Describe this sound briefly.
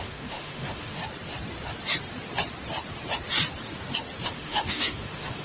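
Fineliner pen hatching on kraft paper.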